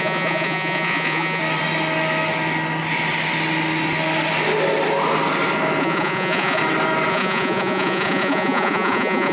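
5-axis CNC wood router running: a steady machine whine with several held tones over a hiss of motor and air noise. About four and a half seconds in, one whine rises in pitch and then holds at the higher note.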